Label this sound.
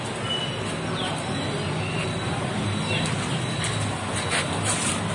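birds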